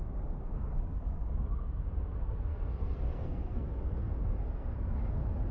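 A car driving, heard from inside the car: a steady low rumble of engine and road noise, with a brief rise in hiss about two and a half seconds in.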